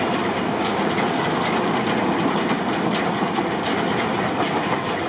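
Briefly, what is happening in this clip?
Train passing through at speed.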